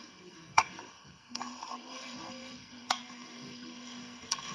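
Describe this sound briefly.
Chicken being stir-fried in its own oil in a metal kadai over a gas flame, sizzling as a metal spatula turns it, with a few sharp clinks of the spatula against the pan. The meat is being cooked down (kosha) with no water added, so it fries rather than simmers.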